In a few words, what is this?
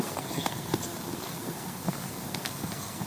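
horse hooves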